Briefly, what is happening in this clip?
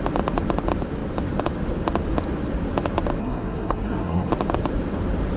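Road and engine noise inside a moving car's cabin: a steady low rumble.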